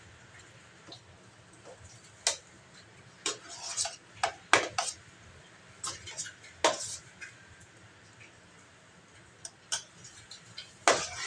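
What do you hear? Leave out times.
A metal spoon scraping and clinking against a stainless steel tray while spreading and smoothing thick sticky rice. The clinks come irregularly, in clusters, through the whole stretch.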